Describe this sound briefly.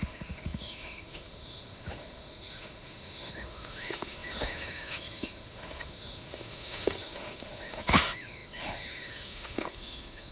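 Night insects calling.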